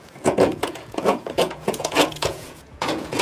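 Thin aluminum downspout being cut through by hand: a series of short cutting strokes about two a second, the last one longer, near the end.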